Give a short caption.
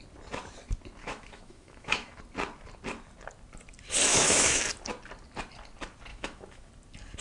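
Close-up eating sounds: a man chewing and crunching spicy kimchi with instant ramyeon noodles, with many small wet clicks of chewing.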